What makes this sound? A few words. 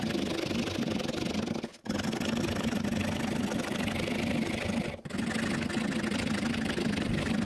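hand saw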